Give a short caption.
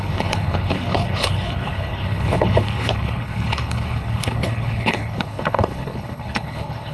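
Utility knife cutting into a thin plastic drink bottle: irregular sharp clicks and crackles of the plastic as the blade works, over a steady low rumble.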